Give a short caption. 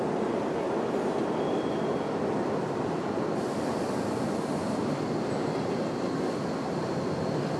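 Subway train running through a station.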